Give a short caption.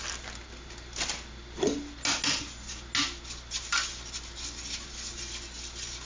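A greased metal tube cake pan being dusted with flour and handled: scattered sharp knocks and taps of the metal pan.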